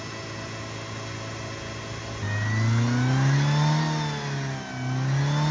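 Ford Ranger pickup engine idling steadily, then revved up and back down twice in the second half. The engine is running on peanut oil in place of motor oil.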